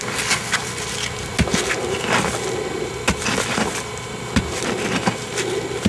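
A hand-held stone chopping into hard red clay soil to dig a hole: four sharp knocks, about one and a half seconds apart, with faint scraping between them. The last knock is the loudest.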